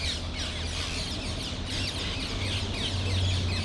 Am Leystapel, Thunmarkt, Köln - rush hour /w Rose-ringed parakeet
gathering place of Rose-ringed parakeets (Halsbandsittich, Kleiner Alexandersittich, Psittacula krameri). There are thousands living in Cologne. At this place near a busy road, hundreds of them gathering in a few trees in the evening.
(Sony PCM D50)